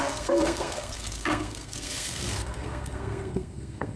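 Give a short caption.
Egg omelette batter frying in hot oil in a steel pan.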